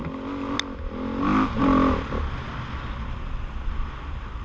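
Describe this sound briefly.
Dirt bike engine revving up and dropping off again and again as the rider accelerates and shifts, heard from the rider's helmet with wind buffeting the microphone.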